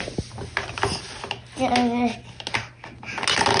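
Hard plastic shape-sorter pieces clicking and knocking against a plastic shape-sorter ball and the tabletop: scattered light clicks, thickening near the end. A short child's vocal sound comes about two seconds in.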